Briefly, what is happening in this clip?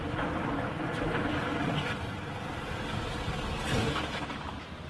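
A car driving by.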